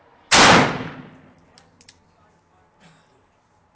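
A single shot from a .44-calibre 1847 Colt Walker black-powder revolver, loaded with 40 grains of powder behind a conical bullet, about half a second in; the report dies away over about a second. A few faint clicks follow.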